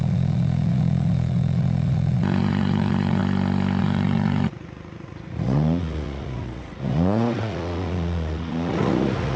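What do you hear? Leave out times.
Audi A4 allroad B9's 2.0 turbo four (EA888 Gen 3), straight-piped through a catless downpipe and a Vibrant Street Power muffler. It starts up in a parking garage.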